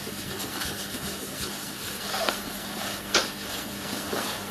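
Soft, faint rubbing of a cloth wiping over the painted boiler cladding of a miniature steam locomotive, with one sharp click a little over three seconds in.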